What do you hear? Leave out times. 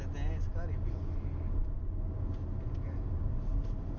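Hyundai Alcazar SUV cruising on a highway, heard from inside the cabin: a steady low rumble of engine and road noise.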